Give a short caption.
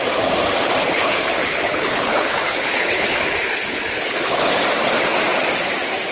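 Small sea waves breaking and washing up a pebble beach.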